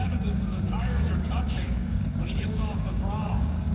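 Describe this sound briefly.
Stick-shift drag race car engines.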